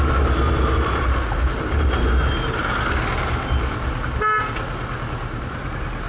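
Low motorcycle riding rumble that grows quieter, with one short vehicle horn toot about four and a half seconds in.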